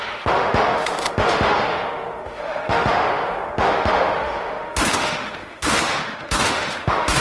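Rifle fired in a string of single shots, about a dozen, roughly one every half-second to second and a half, each trailing a long echo. The shots get louder from about four and a half seconds in.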